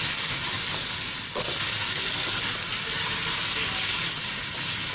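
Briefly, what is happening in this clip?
Cubed chicken sizzling in hot oil in a wok while being stirred with a spatula, fried until the meat changes colour.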